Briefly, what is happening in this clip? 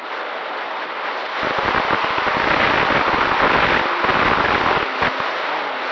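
Electric motor and propeller of a Finwing Traveler model plane whining steadily.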